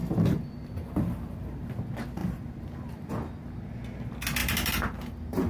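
Hands handling an opened cardboard box packed with black plastic sheeting: faint rustles and light knocks, then a brief burst of rapid crackling about four and a half seconds in.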